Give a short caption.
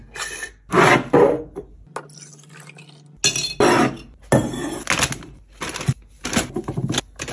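Kitchen restocking handling sounds: a long run of short knocks, clinks and rustles as glass bottles are handled, a plastic zip-lock bag crinkles, and plastic pudding cups are knocked into clear plastic fridge bins.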